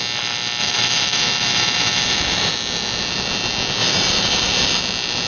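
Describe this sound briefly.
AC TIG welding arc buzzing steadily while welding the cracked aluminum case of a Harley-Davidson knucklehead engine.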